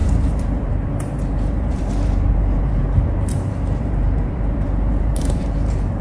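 Fresh arugula (gergir) being picked over by hand in a plastic basin, its leaves and stems rustling, with a few short, crisp snaps a second or two apart, over a steady low hum.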